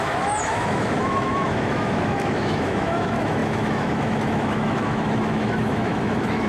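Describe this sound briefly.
Large diesel parade vehicles driving past.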